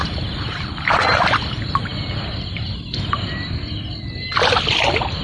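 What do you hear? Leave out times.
Wading steps in rubber waders sloshing through shallow marsh water and wet grass.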